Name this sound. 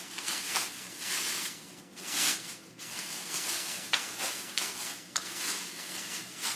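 plastic wrap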